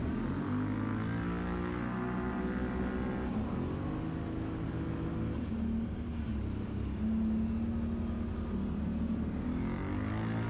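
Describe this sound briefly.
ATV engine running loud on the trail, its pitch rising and falling again and again as it revs up and eases off.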